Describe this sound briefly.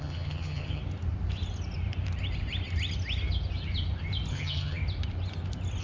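Backyard songbirds singing.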